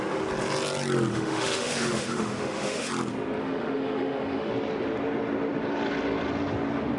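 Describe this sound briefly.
Stadium Super Trucks' V8 engines racing as a pack: several engines at once, their notes rising and falling as the trucks accelerate, lift and pass through the corners.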